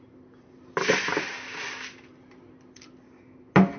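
Dry rice poured from a glass measuring cup into a mixing bowl: a hissing rush of grains lasting about a second. Near the end there is one sharp knock.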